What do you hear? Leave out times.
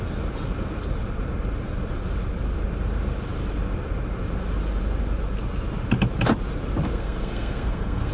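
A car driving in city traffic on wet pavement: a steady low engine and road rumble that swells as the car gets moving and eases again as it slows in traffic.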